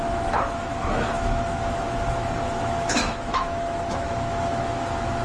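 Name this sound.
refrigeration fan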